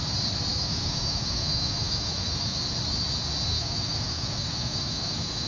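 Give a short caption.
Chorus of cicadas calling from the trees: a steady high-pitched droning buzz.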